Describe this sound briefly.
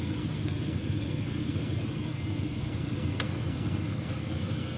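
A steady low rumble throughout, with a few faint clicks of a plastic spatula scraping a nonstick frying pan as fried rice is stirred.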